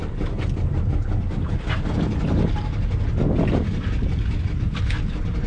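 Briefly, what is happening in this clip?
Small outrigger fishing boat's engine running steadily with a low rumble, mixed with wind on the microphone and water against the hull, and a few scattered clicks and knocks.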